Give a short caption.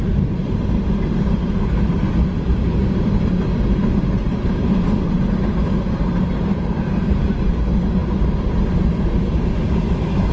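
Freight cars of a mixed manifest train (gondolas, a centerbeam flatcar, covered hoppers) rolling steadily past: a continuous rumble of steel wheels on rail, with a clickety-clack as the wheels pass over the rail joints.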